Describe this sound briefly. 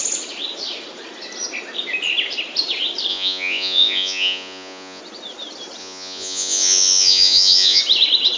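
Birds chirping and trilling in many overlapping high-pitched calls, swelling and fading in several louder stretches over a faint steady background hiss.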